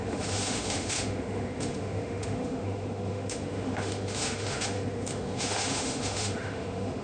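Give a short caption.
Plastic shopping bag crinkling and rustling in short, scattered bursts as green chillies are taken out and laid into a plastic storage box lined with paper towel.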